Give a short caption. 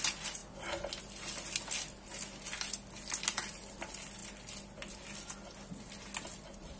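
A rubber-gloved hand kneading and rubbing a sticky mixture of chopped dates, nuts, coconut and honey in a glass bowl: irregular soft crackling and rustling of the glove working through the mixture.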